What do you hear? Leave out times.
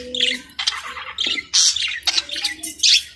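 Budgerigar chattering and warbling in a run of short, sharp high chirps and squawks.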